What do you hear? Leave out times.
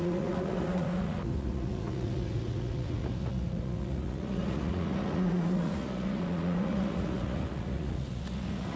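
Jet ski engine running hard at speed.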